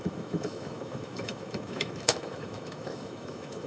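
Light handling clicks and taps as a small plastic trigger clamp is fastened on a thin wooden strip and a steel rule is laid against it, with one sharp click a little past halfway.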